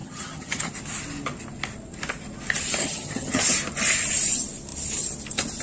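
A sheet of paper being folded in half and its crease pressed flat by hand: soft rustling and swishing with scattered small clicks, louder around the middle.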